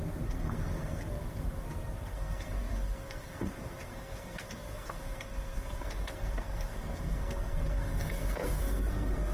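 Car's turn-signal indicator ticking, about three ticks a second, inside the cabin over the low rumble of the car driving. One sharper click comes about eight seconds in.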